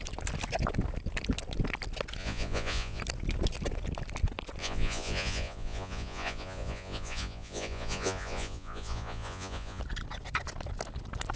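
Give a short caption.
Close-miked eating sounds: wet chewing and lip-smacking clicks, with hands squishing rice and gravy.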